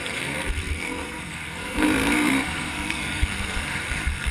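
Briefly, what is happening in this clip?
KTM motocross bike's engine at race pace, revving up and dropping off again and again as the rider accelerates, shifts and backs off. Heard from a helmet-mounted camera, with wind rumble on the microphone.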